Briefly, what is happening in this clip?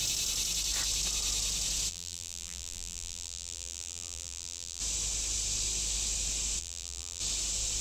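Steady high-pitched drone of a summer insect chorus, with a few faint ticks.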